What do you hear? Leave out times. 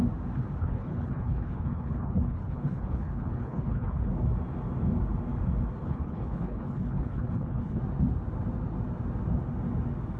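Steady low road rumble of a car driving at highway speed, heard inside the cabin, with small irregular bumps from the road surface.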